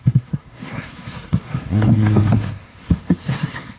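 Cardboard shoebox being handled and worked open with one hand: a series of knocks and taps of the lid and box, with a brief low vocal hum about two seconds in.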